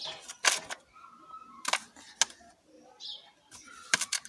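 Handling noise: a few sharp clicks and taps as a cardboard-tube paper doll is moved by hand, with faint short tones in between.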